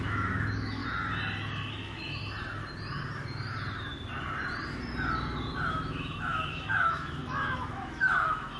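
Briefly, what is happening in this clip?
Crows cawing over and over in a long run of calls.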